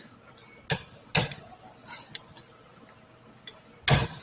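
Hammer blows on the steel front spindle of a VW Karmann Ghia, knocking the ball-joint connection apart: sharp metallic strikes with a short ring, two about a second in and two more near the end.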